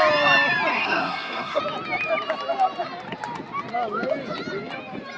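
A crowd of onlookers, many of them children, shouting and cheering. Several high voices at once are loudest at the start and for about two seconds, then the noise settles into excited chatter.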